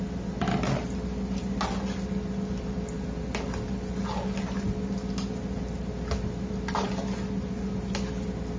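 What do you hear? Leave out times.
A metal spoon knocking and scraping against a large aluminium stockpot as vegetables are stirred into a stew, with scattered sharp clanks.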